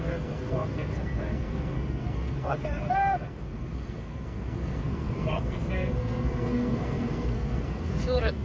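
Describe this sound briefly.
Steady engine drone with tyre and road noise inside the cabin of a Maruti Suzuki Eeco van cruising on a highway, with voices talking over it now and then.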